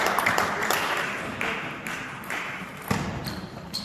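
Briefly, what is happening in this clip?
Table tennis rally: the ball clicks sharply off bats and table in a quick series of hits.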